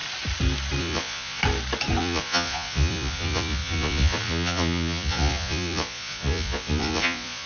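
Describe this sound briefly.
Frog meat sizzling steadily as it fries in oil in a nonstick pan. It is stirred with a metal spoon that clicks and scrapes against the pan again and again.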